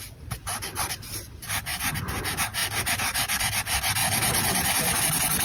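Sharpie fine-point marker scribbling quickly back and forth on sketchbook paper, filling in a solid black area: faint, rapid strokes that grow louder toward the end.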